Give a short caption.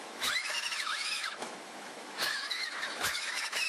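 Converted Radio Shack Off Roader RC crawler's electric motor and gears whining in short bursts, rising and falling in pitch as the throttle is worked. Sharp clicks and knocks come from the tyres and plastic body against rocks, over a steady rush of stream water.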